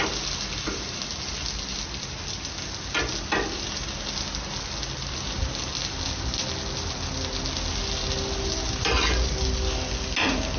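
Italian sausages and onions sizzling on a Blackstone flat-top griddle, with a few sharp clicks of metal utensils on the cooking surface and a louder cluster of clicks and clatter near the end.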